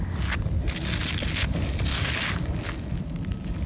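Several short, irregular scratchy rustling noises, close to the microphone.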